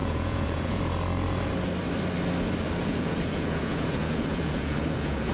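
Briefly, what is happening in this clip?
Shifter kart engine running hard on track.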